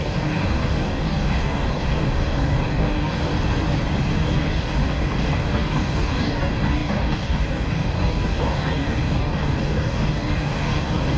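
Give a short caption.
Empty steel coal hopper cars of a unit freight train rolling past, their wheels running steadily on the rails as a constant low-heavy noise.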